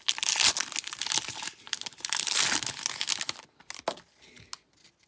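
Foil trading-card pack wrapper crinkling and tearing as it is pulled open by hand. Busy crackle for about three and a half seconds, then it drops away to a few light clicks.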